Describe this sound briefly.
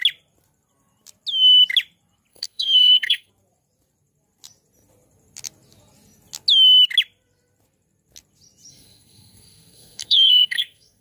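Ashy tailorbird (prenjak klawu) singing loudly.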